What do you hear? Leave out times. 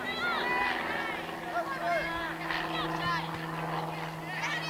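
Overlapping shouts from many high-pitched voices of players and spectators at a girls' soccer game.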